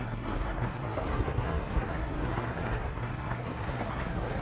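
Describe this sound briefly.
Triumph Bonneville T120 parallel-twin engine running steadily while the bike is ridden, under heavy wind rush over the microphone.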